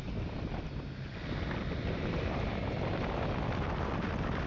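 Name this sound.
motorcycle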